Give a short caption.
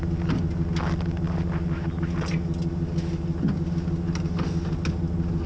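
Chevy Silverado pickup idling steadily, with scattered clicks and knocks as a backpack leaf blower is set into a hitch-mounted cargo carrier.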